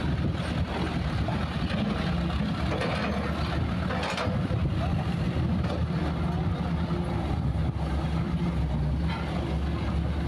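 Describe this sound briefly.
Diesel engines of loaded light dump trucks running steadily as the trucks pull away over a dirt track.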